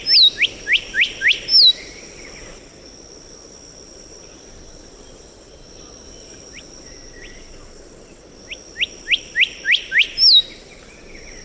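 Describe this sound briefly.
Black-headed whistler singing.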